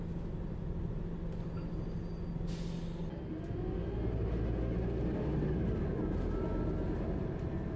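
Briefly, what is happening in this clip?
Scania K94IB coach heard from inside the cabin: the engine runs steadily.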